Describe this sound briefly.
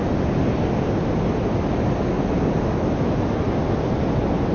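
Sea surf and rain together making a steady, even roar, with no single wave crash or drop standing out.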